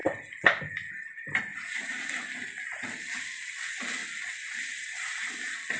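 A metal spatula knocks twice on a metal kadai, then scrapes and stirs spices through hot oil, which sizzles steadily from about one and a half seconds in.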